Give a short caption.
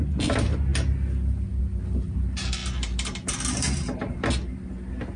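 Irregular clicks, knocks and scrapes of metal as an outboard motor is shifted lower on its stand, over a steady low hum.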